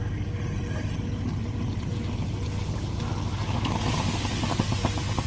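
Vinegar poured from a plastic bottle onto baking soda in a stainless steel sink's garbage disposal drain, with the fizzing hiss of the reaction growing about halfway through and quick crackles of popping bubbles near the end. A steady low hum lies underneath.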